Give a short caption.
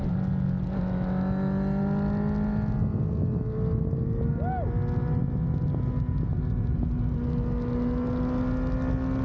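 2019 Honda CBR650R's inline-four engine running through a Mivv GP Pro exhaust under way, its note rising and falling several times as the rider works the throttle and gears through bends, over steady wind rush.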